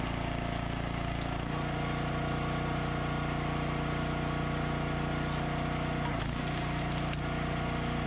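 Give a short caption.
Eastonmade AXIS wood splitter running steadily while its hydraulic ram pushes through hardwood rounds. Its running note drops and recovers several times as the load comes on and the rounds split.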